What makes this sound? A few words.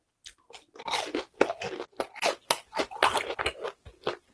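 chewing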